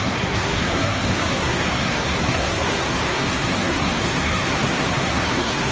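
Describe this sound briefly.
Tiered waterfall rushing steadily over rocks: a constant, even hiss of falling water that does not change.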